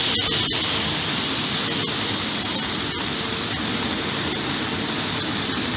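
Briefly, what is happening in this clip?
Z-gauge model train running along the track: a high, hissing whine of its tiny motor and wheels on the rails. It swells as the train passes close.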